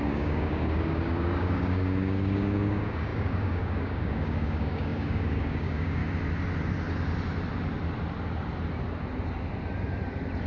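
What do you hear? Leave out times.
Distant road traffic, a steady rumble.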